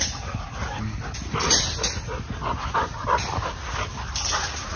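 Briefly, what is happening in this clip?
American bully dogs playing in the grass, with scattered sharp clicks and knocks.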